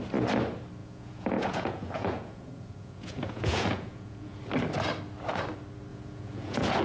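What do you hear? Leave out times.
A karate gi snapping and bare feet striking the mat as the blocks, punches and steps of the kata Pinan Sandan are done.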